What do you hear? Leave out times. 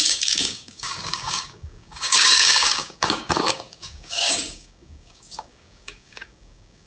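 Handling of small plastic containers of slime add-ins: a series of short crinkling, tearing and rattling noises as lids and seals come off and sprinkles and beads are shaken out into a tray of slime, with brief pauses in between.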